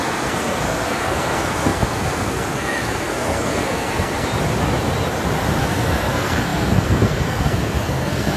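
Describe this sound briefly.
Ocean surf breaking and washing up a sandy beach: a steady, even wash of fairly strong waves, with wind buffeting the microphone.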